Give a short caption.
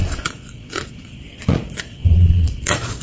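Clear plastic film seal being peeled off a jar of glue slime and handled: scattered crinkles and crackles, with a few dull knocks and taps from the jar.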